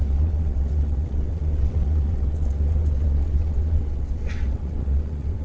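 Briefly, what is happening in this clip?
A vehicle driving along a road: a steady low rumble of engine and road noise, with a faint engine tone drifting slightly up and down.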